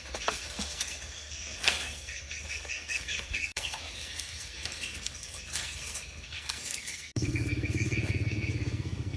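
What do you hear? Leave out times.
Outdoor ambience with birds chirping.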